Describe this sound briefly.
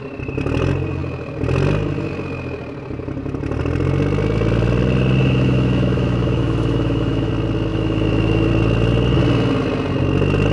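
An engine running, its pitch swelling and sinking again and again, with a few sharp clicks.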